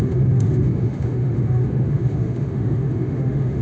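Steady low rumble of a car being driven on an open road, engine and tyre noise heard from inside the cabin.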